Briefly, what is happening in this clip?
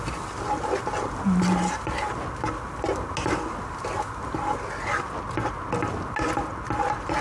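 Mixed vegetables being stirred in a pot: scattered clicks and scrapes of the utensil and vegetables against the pot over a steady low hiss.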